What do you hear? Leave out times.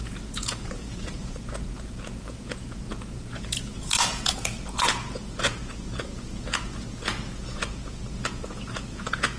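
A person chewing and crunching mouthfuls of papaya salad and raw vegetables close to the microphone.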